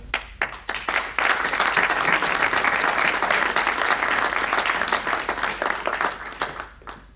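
Audience applauding: a few scattered claps that swell into steady applause, which dies away about six and a half seconds in.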